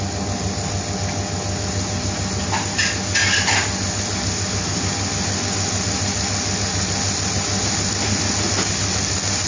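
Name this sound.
pan stirring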